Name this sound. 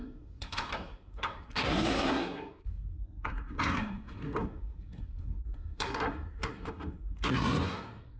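impact driver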